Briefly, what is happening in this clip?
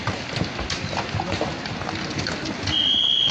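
Scattered sharp knocks and clicks of small stones clattering down a loose landslide slope.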